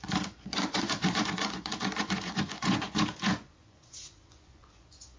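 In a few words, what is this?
scratching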